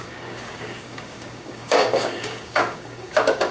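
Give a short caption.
Scattered light metallic clinks and knocks.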